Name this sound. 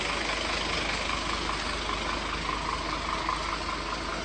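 fire engine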